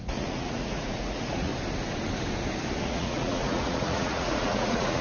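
Water rushing through a dam, a loud, steady hiss of flowing water that starts suddenly just after the beginning.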